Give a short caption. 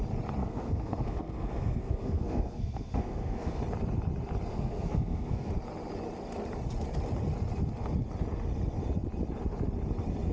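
Wind rushing over the microphone and the rumble and rattle of a Specialized Stumpjumper mountain bike rolling fast over a dirt trail on 2.8-inch plus tyres.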